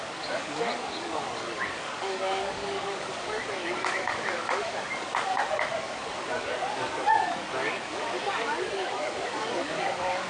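Indistinct chatter of people's voices, with a quick run of about six sharp clicks near the middle.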